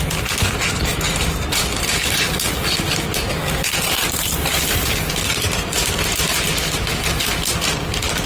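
A clear plastic packaging bag crinkling while the links of a metal chain bracelet click against each other and the card, in many quick irregular ticks as the bracelet is packed.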